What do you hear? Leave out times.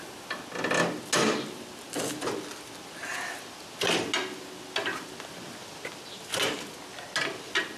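A pry bar knocking and scraping against a car's front suspension as the lower control arm, loaded with a compressed coil spring, is levered past the sway bar. It comes as a run of irregular clanks.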